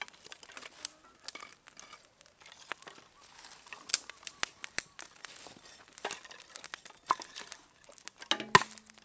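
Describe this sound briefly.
Plastic bag crinkling and rustling as it is handled.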